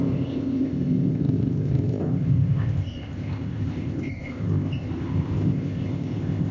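Motorcycle engine idling steadily, a loud low hum, with a few faint high chirps in the middle.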